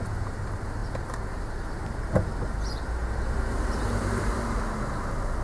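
Car engine running with a steady low rumble, heard from inside the cabin as the car rolls slowly forward, with one sharp click about two seconds in.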